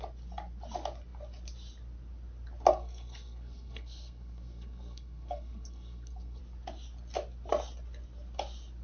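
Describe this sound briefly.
A large dog slowly gnawing a cheek roll chew: irregular crunches and clicks.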